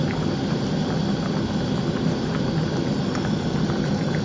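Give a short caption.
A pot of beef and pork sinigang soup boiling steadily, bubbling at a constant level, with four brief sharp clicks along the way.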